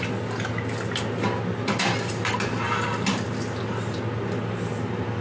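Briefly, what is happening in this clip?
Metal ladle clinking and scraping against an Instant Pot's stainless steel inner pot and a serving dish while stew is ladled out: a handful of sharp clinks.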